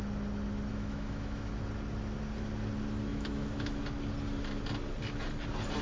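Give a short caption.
Super stock diesel 4x4 truck engine running hard under load on a pull.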